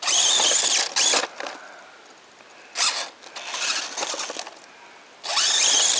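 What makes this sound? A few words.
RC car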